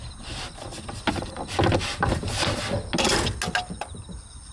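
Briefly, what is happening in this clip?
Wooden boards of a DIY table and shelf being handled and set in place.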